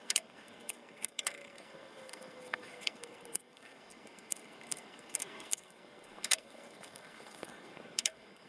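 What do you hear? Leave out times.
Floral pruners snipping aster stems into smaller sprigs.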